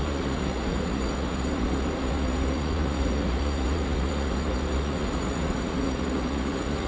Ershui Station, Changhua County - At the station platform
At the station platform, The train passed, The train arrived at the station, lunar New Year
Binaural recordings, Sony PCM D100+ Soundman OKM II
Ershui Township, 光聖巷25號, 15 February 2018